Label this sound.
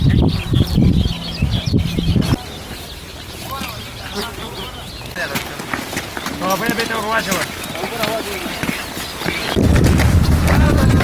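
footsteps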